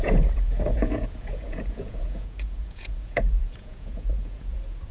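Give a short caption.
Scattered knocks, clicks and rubbing on a plastic fishing kayak as a caught red drum is handled, over a low rumble.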